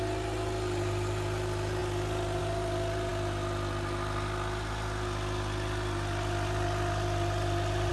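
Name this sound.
motorcycle engine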